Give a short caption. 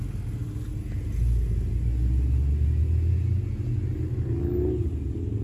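Low, steady rumble of a car running.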